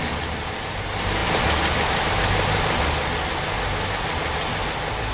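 Four-cylinder car engine idling steadily with a misfire, its number one spark plug wire pulled for a power balance test; the idle does not change because cylinder one is already dead.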